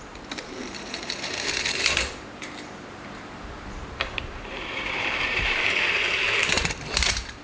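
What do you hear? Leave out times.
Plastic toy trucks rolling down a wooden board on their plastic wheels, with repeated knocks and clatter as they are set down and tumble into a slit sheet of paper, which rustles.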